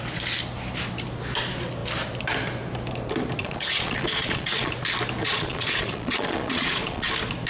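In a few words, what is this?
ratchet wrench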